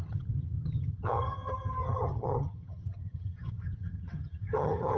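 Animal calls: one drawn-out call with a clear tone that rises and falls slightly, starting about half a second in, then a rougher call near the end, over a steady low rumble.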